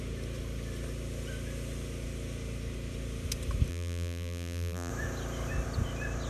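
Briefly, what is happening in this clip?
Steady low engine drone.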